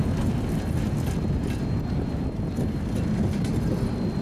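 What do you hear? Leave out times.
A tram running away along the street.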